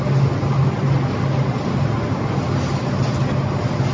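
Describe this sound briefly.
Steady low hum and noise of carton-line machinery running, with a few faint clicks.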